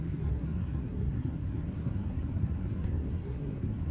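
Steady cabin noise inside a Boeing 787-8 airliner descending on approach: a deep, even rumble of engines and airflow, with a faint high tick about three seconds in.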